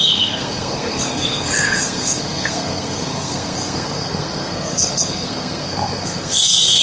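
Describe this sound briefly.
Insects droning steadily on one high note, with short high chirping calls scattered through.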